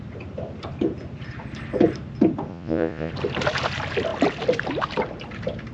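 Small waves lapping and slapping irregularly against the hull of a small fishing boat.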